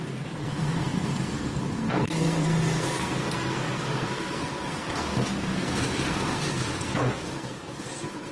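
Stainless steel parts handled on a metal-topped workbench: two sharp metallic knocks, about one and a half seconds in and again, louder, about six and a half seconds in, over a steady background hum.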